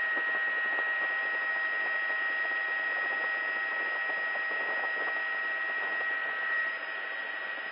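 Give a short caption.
Helicopter cabin noise heard over the crew's intercom line.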